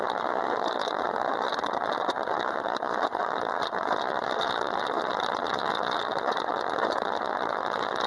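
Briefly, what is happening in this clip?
Speedboat under way.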